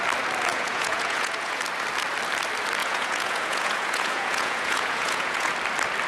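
Large football stadium crowd applauding, many hands clapping steadily.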